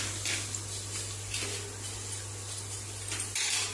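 Sliced onions frying in oil in a pressure cooker and stirred with a spoon: short scrapes and sizzles, with one louder burst a little after three and a half seconds.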